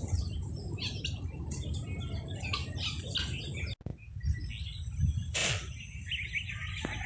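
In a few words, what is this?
rooster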